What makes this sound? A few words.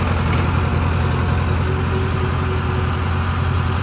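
tractor engine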